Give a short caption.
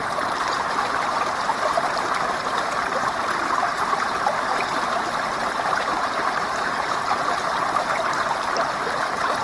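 Small creek spilling over a low rock ledge into a shallow pool: a steady, continuous splashing babble of running water.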